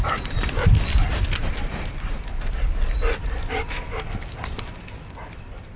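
Dogs milling about close by: faint, scattered scuffing and clicking sounds with a few short soft thumps, dying away toward the end.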